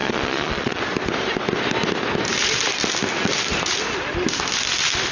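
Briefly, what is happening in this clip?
Aerial fireworks going off: a dense run of booms, pops and crackles in quick succession.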